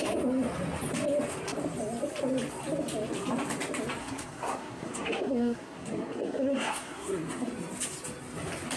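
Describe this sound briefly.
Pigeons cooing over and over in low, warbling calls while they fight, with sharp slaps and clicks of flapping wings scattered throughout.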